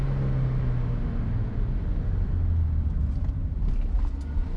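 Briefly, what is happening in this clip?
Renault Clio 1.6 8V four-cylinder petrol engine heard from inside the cabin while driving.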